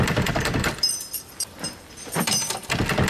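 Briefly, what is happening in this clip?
A key rattling and turning in an old door lock.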